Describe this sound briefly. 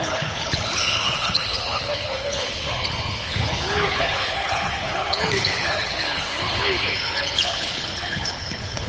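A basketball bouncing on a hardwood gym floor, with several sharp bounces heard over indistinct voices echoing in a large gym.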